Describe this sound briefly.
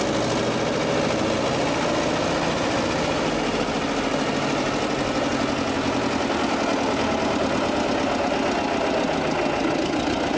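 MAN B18A vintage tractor's diesel engine running as it drives and works the front loader, its note rising and falling a little.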